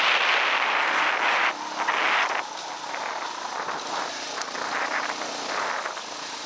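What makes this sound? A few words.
dirt bike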